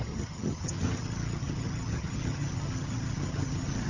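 Low, steady hum of a hummingbird's wings as it hovers at flowers, strongest from about a second in, with a single short high tick near the start.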